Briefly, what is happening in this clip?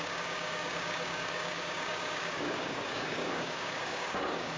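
Short bursts of a wrench tightening the bolts on the tractor wheel's eccentric bodies, about ten strokes with pauses between.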